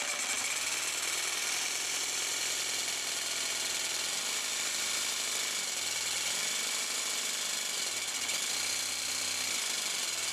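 Jigsaw cutting through tile, its blade chattering steadily against the tile while the motor's pitch rises and falls several times as the speed changes.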